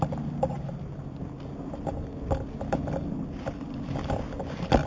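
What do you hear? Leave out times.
Footsteps on a dry, leaf-strewn sandy forest floor, with carried gear and the rifle rattling at each step in an uneven run of soft knocks and clicks.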